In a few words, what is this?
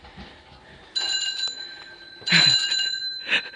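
bicycle bell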